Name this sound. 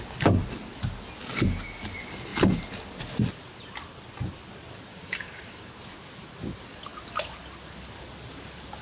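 pestle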